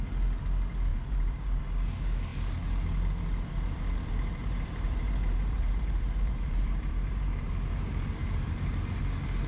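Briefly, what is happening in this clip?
Semi truck's diesel engine running steadily at low speed while backing.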